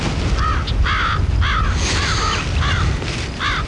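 A crow cawing over and over, about eight harsh, arched calls at roughly two a second, starting just over half a second in.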